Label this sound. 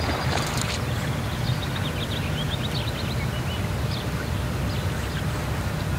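bird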